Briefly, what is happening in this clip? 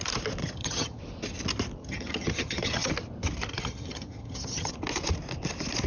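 Origami paper crinkling and rustling in quick, irregular crackles as it is folded and creased by hand.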